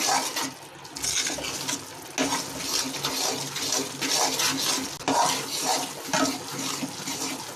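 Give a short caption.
Metal spatula stirring and scraping thick besan roasting in ghee against an aluminium pan, in quick repeated strokes.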